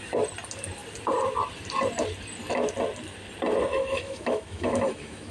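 A metal spatula scraping and knocking against a frying pan in a string of short strokes as papad rolls are turned onto their edges, over a faint sizzle of shallow-frying in a little oil on low heat.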